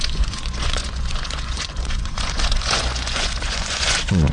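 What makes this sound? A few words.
plastic bag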